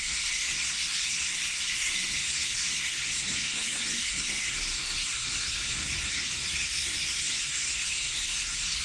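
Robotic laser welding of a sheet-metal part: a steady, unbroken high hiss as the laser head runs along the seam.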